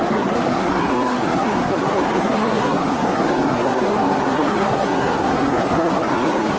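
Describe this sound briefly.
A steady rushing noise that stays even throughout.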